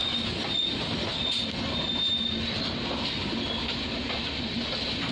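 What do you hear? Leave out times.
Passenger train coaches rushing past close by at speed: a steady roar of steel wheels on rail with clatter.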